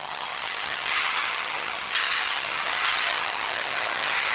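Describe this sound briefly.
Ice hockey play in a rink: skate blades scraping and carving the ice.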